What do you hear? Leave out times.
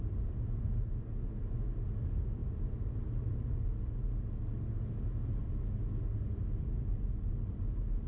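Car driving at speed: a steady low rumble of engine, tyre and wind noise.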